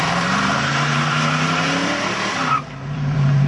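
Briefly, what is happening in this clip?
Ford Mustang 5.0-litre V8 revving up and down over and over as the car spins donuts, with the rear tires squealing and skidding across the pavement.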